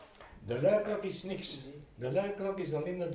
Louvain, Belgique - Jacques Sergeys
Talking about the Leuven bells in the house of Jacques Sergeys, a former bellfounder. In this place, people speak dutch, but Jacques is perfectly bilingual.
Leuven, Belgium, 8 March 2014